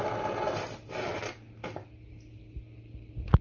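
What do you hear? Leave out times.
Plastic squeeze-bottle nozzle scraping along a tile grout joint while runny grout is squeezed out.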